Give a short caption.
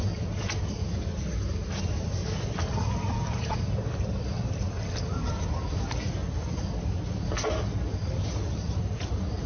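Steady outdoor ambience: a high insect drone over a low rumble.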